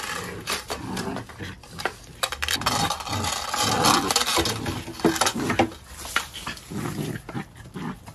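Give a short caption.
Mini labradoodle puppy growling in play as it bites at a push broom, with the broom's bristles scraping over concrete.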